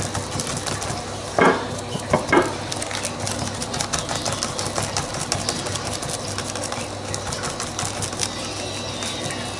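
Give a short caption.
Sponge tool dabbing black acrylic paint through a plastic stencil onto a journal page: a quiet, continuous run of small dabs and rustles.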